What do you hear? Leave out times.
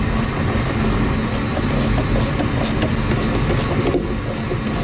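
Steady mechanical background hum.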